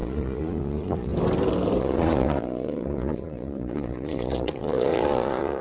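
A car engine running, with wind rumbling on the microphone.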